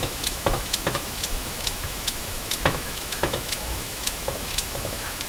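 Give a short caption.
Carrot slices dropped a few at a time into a stainless steel saucepan of frying vegetables, landing with irregular light taps and clicks over a steady hiss.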